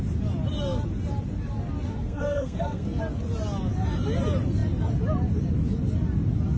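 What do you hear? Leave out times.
Loud, steady low roar of an airliner cabin in flight, engine and airflow noise, during an emergency approach with passengers braced. Scattered voices of passengers call out and murmur over it.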